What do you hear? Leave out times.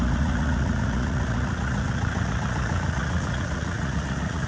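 Kubota L4508 VN tractor's diesel engine idling steadily.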